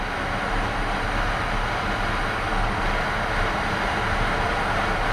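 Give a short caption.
Snowmobile running steadily at trail speed: a constant engine drone mixed with rushing track and snow noise, holding an even pace with no letting off.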